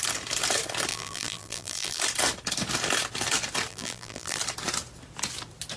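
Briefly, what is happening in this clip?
A foil-lined Bowman baseball card pack wrapper being torn open and crinkled by hand.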